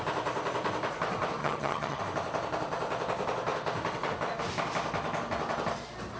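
Metal spatulas chopping and tapping rapidly against a frozen steel cold plate, a fast run of clicks as fruit is chopped into the cream base while it freezes for rolled ice cream.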